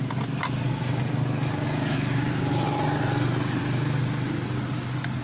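Road traffic: a motor vehicle's engine with a steady low hum, and a passing vehicle swelling and fading about halfway through. A sharp click about half a second in.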